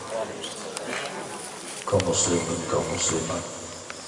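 A faint, indistinct man's voice over a sound system, with a steady high-pitched whine underneath and two brief brighter swells of it near the end.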